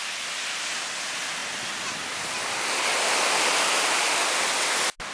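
Surf breaking on a sandy beach: a steady rushing wash that swells louder about halfway through, with a brief sharp break in the sound near the end.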